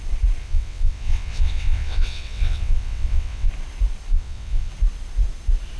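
Low, irregular thumping rumble on a body-worn action camera's microphone, with a few faint light clicks and rustles about one to two and a half seconds in.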